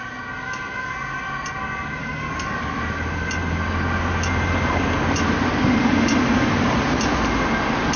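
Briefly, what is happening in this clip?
Ambulance siren on an emergency run, sounding a high-low two-tone pattern over a steady tone and growing louder as it approaches.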